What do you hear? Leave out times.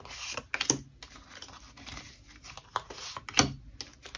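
A deck of tarot cards being shuffled and handled: irregular clicks and short rustles.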